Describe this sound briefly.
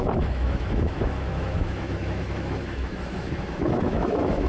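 Low rumble of a car driving.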